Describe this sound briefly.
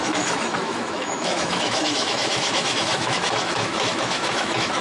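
Scratchy rubbing and scraping as the heater's burnt wire is worked by hand at its terminal.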